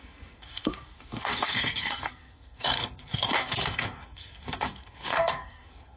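Metal hand tools and small parts clinking and rattling as they are handled, in several short clattering bursts.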